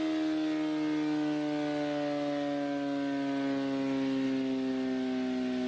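2023 BMW S1000RR's inline-four with an Akrapovic full exhaust system, spinning the dyno roller in sixth gear as the revs come down, its note gliding steadily lower.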